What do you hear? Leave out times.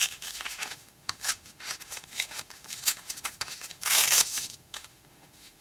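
Painted index card torn by hand in a series of short rips.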